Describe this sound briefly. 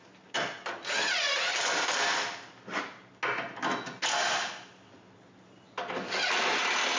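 Metal fasteners and parts clicking and knocking as bolts are set in place.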